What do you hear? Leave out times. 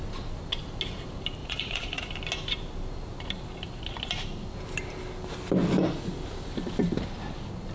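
Scattered small metallic clicks and clinks of a trigger-pump oil can being worked and metal engine parts being handled on a Harley-Davidson WLC 45 engine case.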